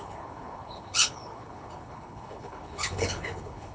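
Feral pigeons at a wooden bird table: one short, sharp sound about a second in, then a brief cluster of sounds around three seconds in, over a faint steady hiss.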